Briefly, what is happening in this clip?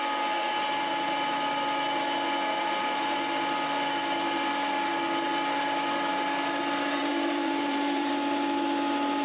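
KOFAMA Koronowo DSPA-32 three-sided planer-thicknesser switched on.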